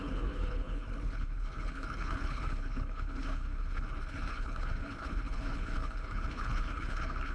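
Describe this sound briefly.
Cessna 150's Continental O-200 four-cylinder engine and propeller running steadily at low power on the ground.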